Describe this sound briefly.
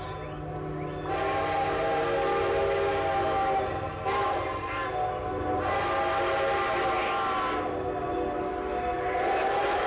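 Chime steam whistle of Strasburg Rail Road No. 90, a 2-10-0 steam locomotive, blowing a series of long, loud blasts with short breaks between them as the train approaches.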